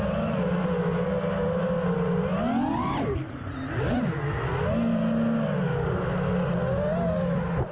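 The four brushless motors and three-blade props of a 5-inch FPV racing quad (RCinPower Smoox 2306.5 2580kv motors, Gemfan 5.1-inch props) whine in flight, heard from its onboard camera. The pitch climbs steeply about two and a half seconds in on a throttle punch, drops and swoops, then holds steady. The sound stutters and cuts out near the end.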